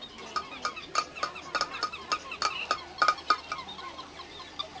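Battery-operated toys on a shop display clattering: an irregular run of sharp, ringing taps in the first few seconds, over faint squeaky yips from the mechanical toy dogs.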